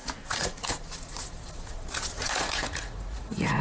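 Tarot cards being shuffled by hand: a run of short, crisp card flicks and snaps, the loudest about two and a half seconds in.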